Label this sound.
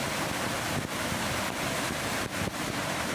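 floodwater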